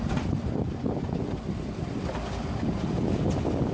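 Wind buffeting the microphone on a sportfishing boat under way, over the steady noise of the boat's engines and churning water at the stern.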